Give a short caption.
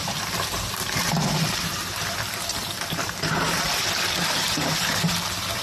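Paneer cubes sizzling in hot oil in a frying pan while a spatula scrapes and stirs them, with a few short knocks of the spatula against the pan.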